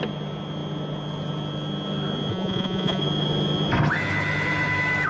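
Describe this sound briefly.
Stepper motors of a CNC router's Z axis whining as they lower the bit toward the tool-setting plate during automatic tool calibration, over a steady low hum.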